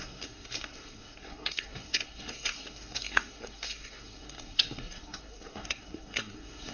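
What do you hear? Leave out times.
Close-up eating sounds from fried chicken and noodles: biting, chewing and lip smacking, with many short crisp clicks and crunches scattered throughout.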